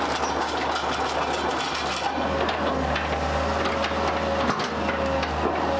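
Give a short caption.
Hitachi hydraulic crawler excavator travelling on its steel tracks: the diesel engine runs steadily under a continuous clanking rattle of the track links, with brief whining tones now and then.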